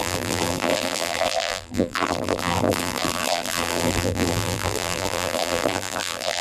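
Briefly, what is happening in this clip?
Metal shovel scraping and rattling ash out of a steam engine's ash pan.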